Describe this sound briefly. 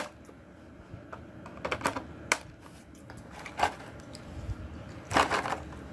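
Irregular sharp clicks and crackles of a thin clear plastic packaging tray as an action figure is worked loose and lifted out.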